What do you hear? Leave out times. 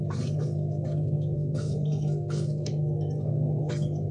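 Bush WMNB712EW washing machine's drain pump running in engineer's test mode: a steady hum, with faint scattered ticks throughout.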